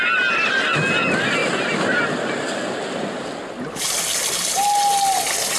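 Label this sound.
river rapids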